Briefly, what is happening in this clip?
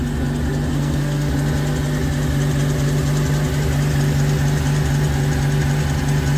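Mazda 13B bridgeport turbo rotary engine idling steadily.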